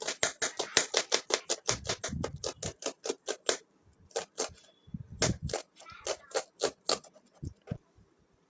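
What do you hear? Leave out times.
Kitchen knife chopping spring onions on a plastic chopping board.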